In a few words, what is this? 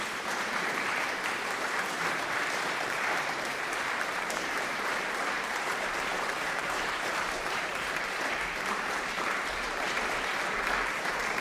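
applause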